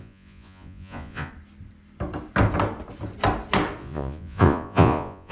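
Mallet tapping a red oak tongue-and-groove floor board, seating the tongue into the groove of the next board. About ten sharp wooden knocks come in quick, uneven succession from about one and a half seconds in, after quieter handling of the boards.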